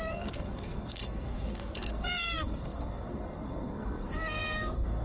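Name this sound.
cat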